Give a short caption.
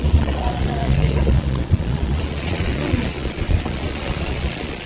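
Wind buffeting the phone's microphone: an uneven low rumble, with faint voices in the background.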